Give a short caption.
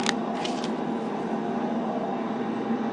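Steady rumbling noise like a moving vehicle's road noise.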